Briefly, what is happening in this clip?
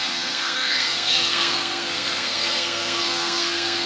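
Woodworking machines and their dust-extraction system running together.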